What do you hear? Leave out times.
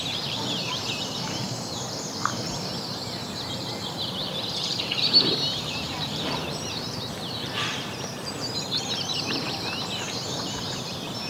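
A chorus of small birds chirping and singing throughout. A few brief louder splashes come as a brown bear moves through shallow pond water.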